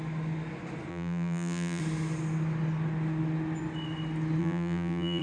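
Stationary Sydney suburban double-deck electric train humming steadily, with a burst of air hiss about a second in. Two short high beeps follow as its doors open near the end.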